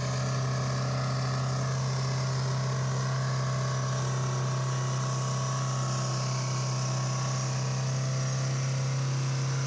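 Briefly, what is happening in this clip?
Box truck's diesel engine in runaway, over-revving at a steady high speed with a loud drone. It is running on engine oil pushed into the intake past a blown turbo seal, so it won't stop with the key off.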